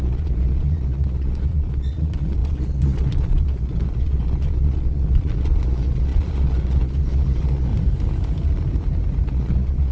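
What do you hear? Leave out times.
Steady low rumble of a car driving over stone paving, heard from inside the cabin: tyre and engine drone with no distinct events.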